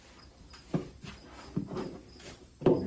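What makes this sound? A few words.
crack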